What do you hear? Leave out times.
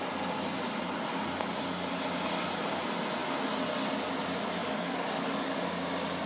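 A train running through the station, heard from above.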